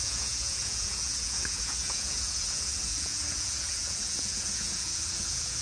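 Steady, high-pitched chorus of insects droning without a break, over a low rumble on the microphone and a few faint ticks.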